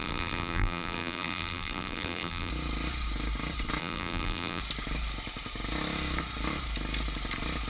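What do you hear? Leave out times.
Enduro dirt bike engine revving up and down through the gears as it rides a rough trail, with clatter and sharp knocks from the bike over bumps.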